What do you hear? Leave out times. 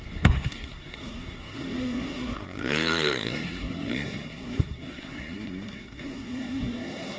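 KTM 300 EXC two-stroke engine revving hard and easing off again and again, its pitch rising and falling as the bike is ridden over a sandy motocross track. A few sharp thumps sound.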